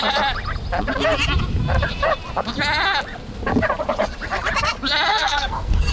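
Goats bleating repeatedly, a string of short quavering calls one after another.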